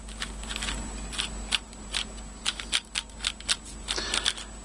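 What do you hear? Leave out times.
A QiYi Valk 3 3x3 speedcube being solved: its plastic layers turning with rapid clicks and clacks, in quick flurries broken by short pauses.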